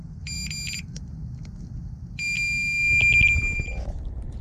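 Carp bite alarm receiver sounding: a few short beeps, then about two and a half seconds in a single unbroken tone lasting about a second and a half, the sign of a fish running with the line. A low rumble of handling and movement swells under the long tone.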